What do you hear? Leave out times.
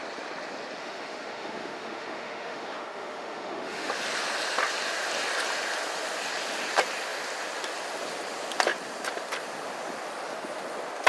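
Rushing stream water, a steady hiss, changing abruptly between shots.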